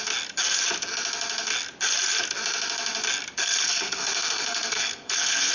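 Rotary dial of a Western Electric 337 candlestick telephone being dialled four times. Each pull brings a short rasp, then the dial runs back with a rapid, evenly spaced train of clicks, about ten a second, as it sends the digit's pulses. The return is smooth and even, the sign of a dial in good working order.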